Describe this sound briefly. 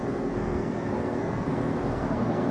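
Steady engine drone with a constant low hum, even and unbroken throughout.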